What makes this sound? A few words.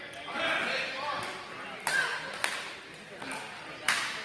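badminton racket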